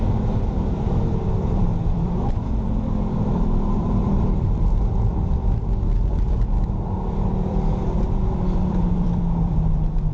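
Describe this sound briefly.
Fiat Stilo Abarth's 2.4-litre five-cylinder engine under hard driving at speed.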